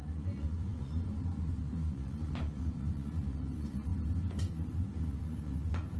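A steady low rumble, like a motor running, with three faint short ticks about two and a half, four and a half and six seconds in.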